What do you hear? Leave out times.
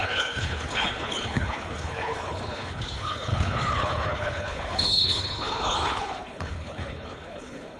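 Echoing basketball gym: players and spectators shouting and talking over one another, with a basketball bouncing on the hardwood floor.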